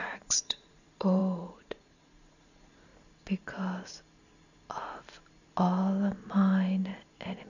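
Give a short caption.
Whispered speech in short phrases with pauses between them, with small clicks in the gaps.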